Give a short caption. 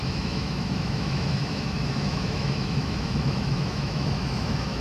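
A train rolling through a railroad crossing, a steady rumble heard from inside a car waiting at the crossing.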